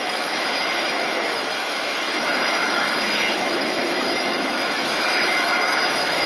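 Airbus A330-200's twin Rolls-Royce Trent 700 turbofans at takeoff thrust as the airliner lifts off and climbs away: a steady rushing jet noise that swells a little twice.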